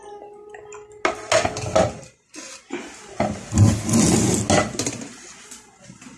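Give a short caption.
Metal pot lid and plates clattering.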